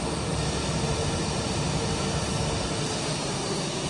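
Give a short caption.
Steady jet turbine whine and rumble on an airport ramp, with several high tones held over the noise.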